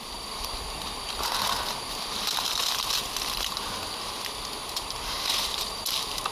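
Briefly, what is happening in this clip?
Handling noises of a wild honeycomb being cut from a tree branch into a plastic bucket.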